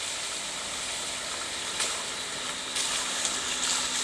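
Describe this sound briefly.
Land Rover Series III engine running as the vehicle drives toward the listener over a muddy track, growing steadily louder.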